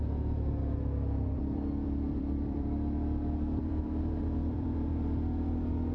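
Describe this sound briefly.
ATV engine running steadily at trail-riding speed.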